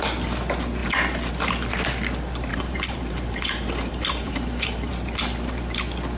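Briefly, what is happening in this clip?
A cat eating from a small ceramic dish and chewing.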